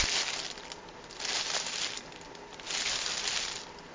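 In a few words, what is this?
rustling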